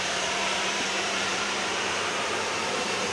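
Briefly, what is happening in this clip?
Steady mechanical drone with a constant low hum, unbroken and without speech, heard inside a parked freighter's cargo hold.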